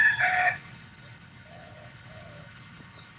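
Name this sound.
rooster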